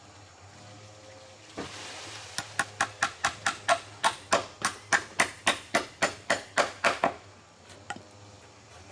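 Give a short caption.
Machete blade chopping at the edge of a wooden board.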